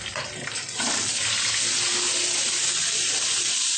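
Sliced onions frying in hot oil in an iron kadhai: a steady sizzle that starts about a second in, after a couple of light knocks.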